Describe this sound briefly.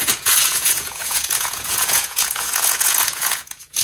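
Clear plastic bags of diamond-painting drills crinkling and rustling as hands dig through them.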